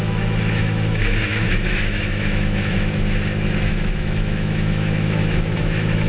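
Zongshen RX3 motorcycle engine running at a steady cruising speed, with a rush of wind noise about one and a half seconds in.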